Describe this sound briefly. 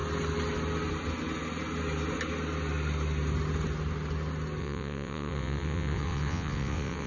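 Compact track loader's diesel engine running while pushing and piling snow.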